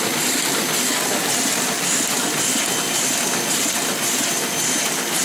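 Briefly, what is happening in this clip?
Heidelberg SORMZ two-colour sheet-fed offset press running, a steady mechanical clatter of rollers and sheet feed.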